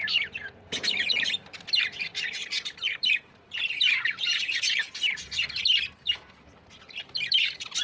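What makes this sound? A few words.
budgerigar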